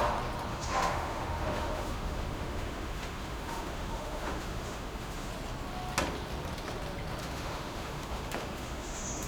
Berlin Bürknerstr., backyard window - autumn morning, workers, distant church bells, light rain
an autumn morning, workers, distant church bells, light rain, nothing special happens
(Sony PCM D50)